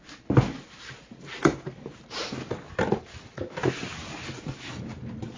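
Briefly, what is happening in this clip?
Handling and unpacking of a long cardboard soundbar box, with irregular scrapes, knocks and rustles of cardboard, foam and tissue-paper packing.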